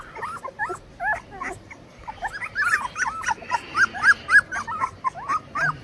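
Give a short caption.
Two-week-old Saint Bernard puppies whimpering and squealing.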